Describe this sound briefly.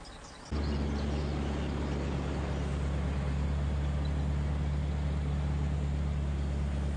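Scania R580's V8 diesel engine running steadily, heard from inside the cab as a loud low drone whose pitch shifts slightly a few times.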